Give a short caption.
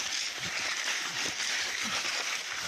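Clothing and chest-rig gear scraping and rustling over dry, dusty ground during a low army crawl, with short grunts and heavy breathing from the exertion.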